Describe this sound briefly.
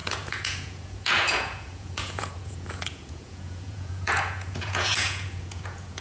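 Hands handling slime and small plastic toy containers: irregular crackles, clicks and crinkling, over a steady low hum.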